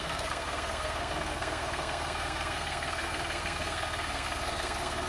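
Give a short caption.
A few light knocks in near quiet.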